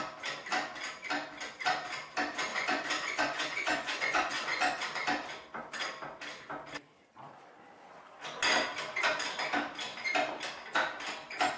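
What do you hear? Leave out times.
Engine hoist being pumped to lift a car engine out of its bay.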